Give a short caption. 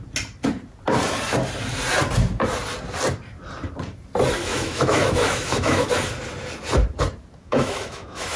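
Repeated rubbing strokes of a hand-held smoothing tool swept across freshly hung ceiling wallpaper, an irregular run of swishes that start and stop.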